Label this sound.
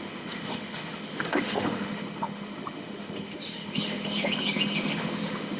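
outboard motor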